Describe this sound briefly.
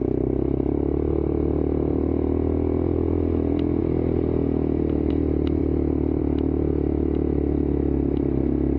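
Trail motorbike engine running under way on a rough dirt track, its revs rising and falling.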